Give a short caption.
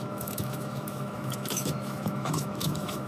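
Irregular sharp clicks and taps of metal tweezers working on an opened Huawei Mate 30 Pro's chassis and internal parts, over a steady hum.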